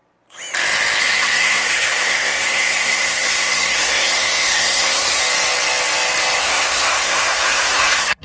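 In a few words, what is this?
impact driver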